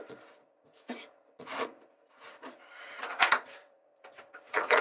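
Hands gripping and turning a Trudesign composite seacock on the hull, working its lever handle: irregular rubbing and scraping of plastic against the fitting and hull. A sharper knock comes a little past halfway, and a louder scrape follows near the end.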